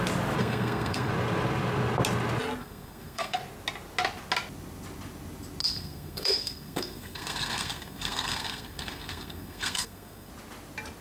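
Water boiling hard in a saucepan, which stops abruptly about two and a half seconds in. Then comes a run of light clicks and knocks from a glass jar and a metal mesh strainer being handled against the pot, with a short hiss in the middle.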